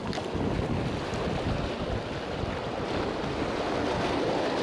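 Surf washing against jetty rocks, mixed with wind on the microphone; the wash swells louder near the end. A single short click about a third of a second in.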